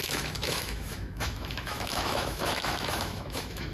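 Small clear plastic jewelry bag crinkling in irregular bursts as it is handled and opened by hand.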